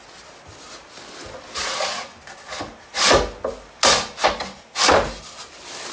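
Sliding clamp pieces of a Griffin Grip being pushed and scraped by hand across its wooden plate: a series of rubbing scrapes and knocks, loudest about halfway through. The clamps are sticking and won't slide in to tighten.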